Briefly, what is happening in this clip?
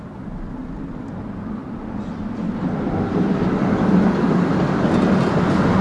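Tram running past on the rails.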